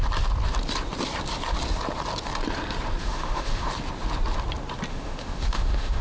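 Fingers kneading damp fishing bait dough of breadcrumbs, garlic and gluten in a plastic tub: an irregular run of small crackling clicks as the crumbs are squeezed and mixed.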